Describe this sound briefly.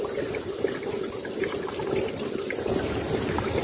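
A small stream trickling and splashing steadily over rocks, with a thin steady high tone behind it.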